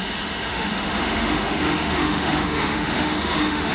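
Komatsu PC300 hydraulic excavator's diesel engine running steadily with a constant hum, getting slightly louder about a second in.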